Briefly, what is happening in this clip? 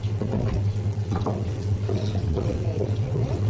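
Tap water running into a sink over a steady low hum, with a few sharp knocks and clatters.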